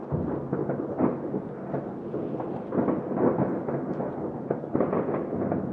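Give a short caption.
Many distant fireworks and firecrackers going off at once all over a city: a continuous, dull rumble of overlapping booms and crackles.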